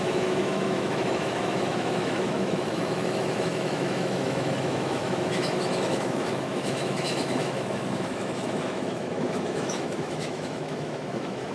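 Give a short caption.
Caterpillar C13 diesel engine of a NABI 416.15 transit bus running while the bus is under way: a steady drone with scattered short clicks and rattles.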